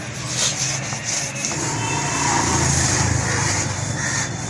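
Road traffic: a vehicle engine running with a low hum that grows louder about halfway through, then eases off.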